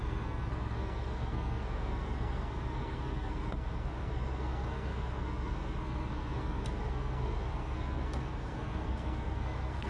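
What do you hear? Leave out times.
Steady low rumble of an idling truck engine.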